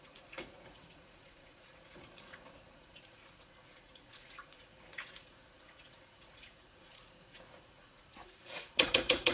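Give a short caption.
A spoon stirring thick lentil stew in a pot: faint, scattered scrapes and soft liquid sloshing.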